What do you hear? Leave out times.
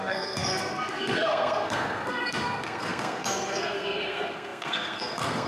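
Basketball dribbling and bouncing on a hardwood gym floor during a youth game, with repeated sharp bounces and shouting voices from the players and spectators, echoing in the large hall.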